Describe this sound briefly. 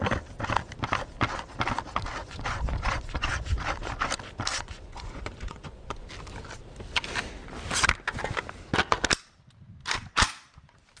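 Suppressed AK-104 rifle (7.62×39 mm) firing.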